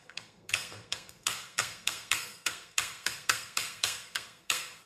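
Metal cutlery striking a plate in a quick, fairly even series of sharp clicks, about three a second, as food is chopped up on the plate.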